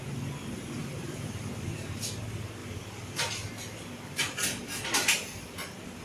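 Dishes and utensils clinking and clattering a few times over a steady low hum.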